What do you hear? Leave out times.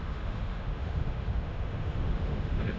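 Airflow buffeting a camera microphone in flight under a tandem paraglider.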